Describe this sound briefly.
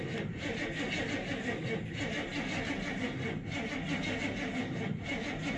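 Starter cranking a square-body GM pickup's engine slowly and steadily without it firing. The owner puts the slow cranking down to a bad connection at the starter.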